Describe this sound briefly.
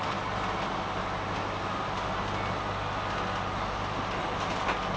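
A sailboat's engine running steadily while under way, a constant low drone.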